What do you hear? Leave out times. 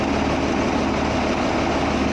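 Diesel engine of a Doosan SD200N wheel loader running steadily at idle while its raised bucket holds a suspended engine.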